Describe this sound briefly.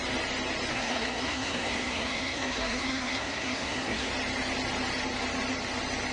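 Band sawmill running steadily: a continuous machine drone with a steady high whine.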